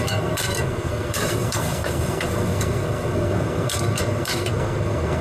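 Metal spatulas clinking and scraping on a hot iron pan while gopchang (beef intestines) are stir-fried: a dozen or so sharp, irregular clinks over a steady low hum.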